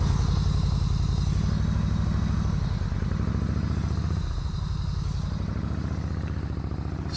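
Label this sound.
motorcycle engine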